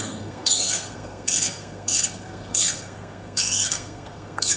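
A woman's short breathy gasps, about seven in a row, a little under one a second.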